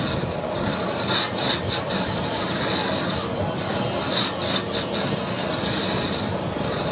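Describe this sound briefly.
Manual lathe turning the rim of a large spoked metal gear wheel, the cutting tool scraping steadily along the surface with a high metallic squeal that rises and falls, over the hum of the lathe's belt drive.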